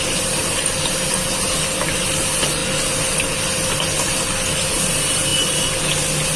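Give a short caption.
Hot oil sizzling steadily around a wheat-flour puri deep-frying in a pan, with a few faint pops.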